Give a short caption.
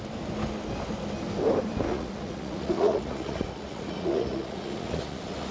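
Outboard engines of a center-console boat running at speed through chop.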